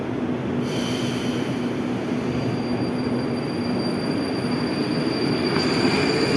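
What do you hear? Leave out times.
Moskva-2020 metro train pulling out of a station.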